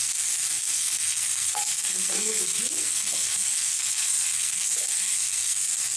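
Fish-head and vegetable chorchori sizzling steadily in an aluminium kadai, a continuous high frying hiss as the spices and fish cook in oil and freshly added ghee.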